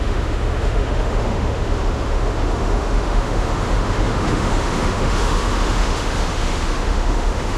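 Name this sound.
ocean waves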